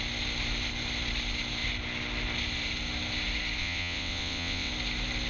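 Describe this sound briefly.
Yamaha Cygnus 125 cc single-cylinder scooter engine running at a steady cruise, over a continuous rush of wind and road noise.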